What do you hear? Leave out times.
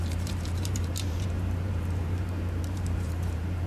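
Light clicks and taps of small plastic mouse-shell parts and tiny screws being handled and fitted, coming in scattered clusters over a steady low hum.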